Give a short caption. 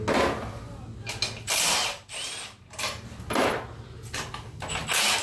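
Cordless power driver spinning out the throttle-body bolts on an intake manifold, in about five short bursts.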